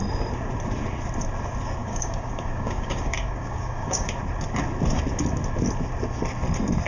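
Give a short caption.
Two Yorkshire terriers scuffling over a tug toy on carpet: scattered light clicks and taps of paws and claws, with a few sharper knocks.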